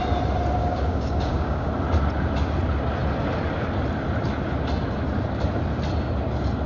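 Freight train hauled by a 2TE116UD diesel locomotive: a steady low diesel rumble with the noise of the wagons and scattered faint knocks. A brief thin squeal sounds in the first second.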